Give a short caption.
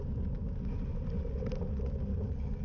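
Wind rushing over a bike-mounted camera's microphone as a cyclocross bike is ridden at race pace, with scattered clicks and knocks from the bike rattling over rough ground.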